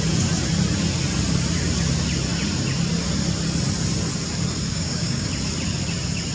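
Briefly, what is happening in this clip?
Steady outdoor background noise with a low hum underneath and a few faint high chirps.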